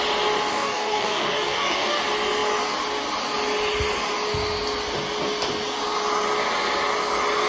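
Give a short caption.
Cordless stick vacuum cleaner running steadily while vacuuming a wooden floor: a rush of air under a steady motor whine.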